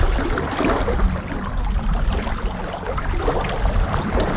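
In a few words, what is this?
sea water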